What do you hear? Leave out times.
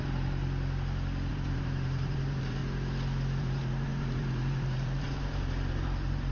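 A large engine running steadily with a deep, unchanging hum, over a continuous hiss.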